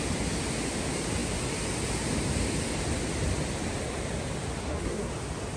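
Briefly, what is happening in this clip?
Large river waterfall: a loud, steady rush of falling white water with no break in it.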